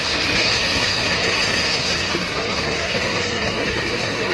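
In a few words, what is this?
tractor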